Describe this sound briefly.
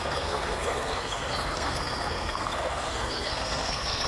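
Babbling brook running steadily, with a songbird singing three long bouts of rapid high notes over it.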